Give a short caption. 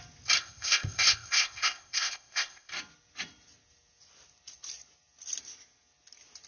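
Lug bolts being tightened into a car's front wheel hub through the brake rotor.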